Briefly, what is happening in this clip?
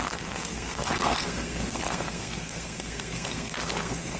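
Split-pea dhal boiling and bubbling in a pot while it is swizzled with a wooden stick: faint, with a few scattered soft pops and splashes.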